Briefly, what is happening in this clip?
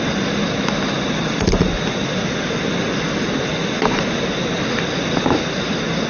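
Steady rush of a fast-flowing stream below the bridge, with a thin steady high tone over it. A few sharp knocks cut through.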